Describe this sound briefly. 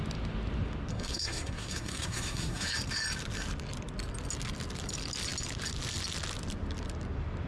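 Plastic packaging wrap crinkling and rustling in several bursts as it is pulled open by hand.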